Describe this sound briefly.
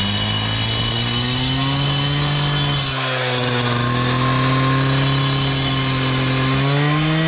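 Power saw cutting a granite stair tread in half, with water running on the blade.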